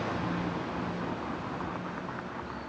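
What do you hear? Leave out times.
Road traffic on a street.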